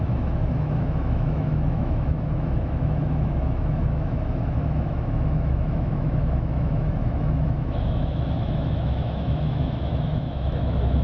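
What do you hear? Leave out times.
Steady low engine rumble, loud throughout.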